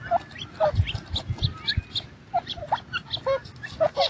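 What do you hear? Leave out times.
Grey francolins giving many short, soft chirps and chips in quick succession while foraging.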